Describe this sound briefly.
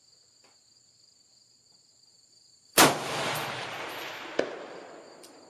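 A single rifle shot from an AR-style rifle chambered in 6mm ARC, with a long rolling echo.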